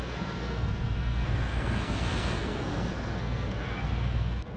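Wind buffeting the microphone over surf washing onto a beach, the surf swelling louder about halfway through. It cuts off suddenly near the end.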